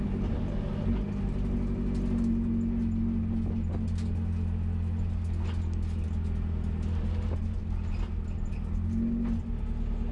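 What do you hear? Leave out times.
Toyota AE86 Corolla GTS's 4A-GE twin-cam four-cylinder engine running loud and steady at speed.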